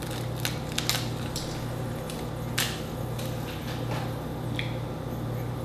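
Crisp clicks and cracks of a grilled shrimp's shell being peeled off by hand, sharpest about a second in and again near three seconds, with a few fainter ticks later, over a steady low hum.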